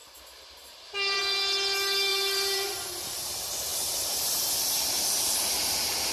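A freight locomotive sounds one steady horn blast of under two seconds, starting about a second in and dipping slightly lower just as it ends. The locomotive and its freight wagons then pass close by with loud running and wheel noise.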